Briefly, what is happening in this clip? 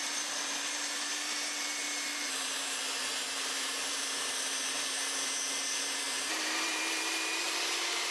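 VEVOR 1800 W portable table saw ripping wood, its motor note steady under load.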